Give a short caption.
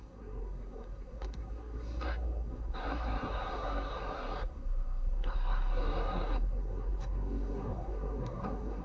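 Steady low road and engine rumble heard from inside a moving car's cabin.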